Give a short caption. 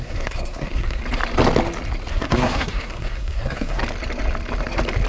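Mountain bike rattling as its tyres roll over a rough dirt trail, with many small clicks and knocks.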